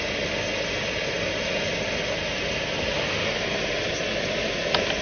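Steady low rushing noise from Hans Otto König's instrumental transcommunication apparatus, the background noise in which the session listens for spirit voices. A faint click comes about four and a half seconds in.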